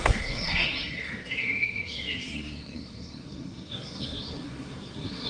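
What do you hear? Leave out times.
Forest birds chirping and calling, with many short up-and-down whistled notes through the whole stretch, over a faint steady low hum.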